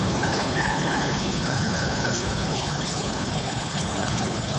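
Steady outdoor background noise, with two faint short high chirps about a half and one and a half seconds in.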